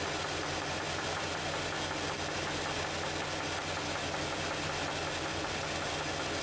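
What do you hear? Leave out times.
V8 engine idling with a steady, rhythmic knock from the bottom end. The knock comes from a bad (spun) rod bearing on the number 2 cylinder.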